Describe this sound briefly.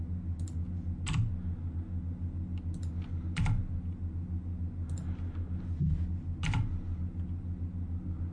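Computer keyboard keys and mouse buttons clicking, about a dozen single, irregularly spaced clicks as Blender hotkeys and mouse clicks are entered, over a steady low hum.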